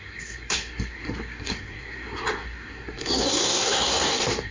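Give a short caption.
Apple iPad Pro's cardboard box and paper wrapping being handled and opened by hand.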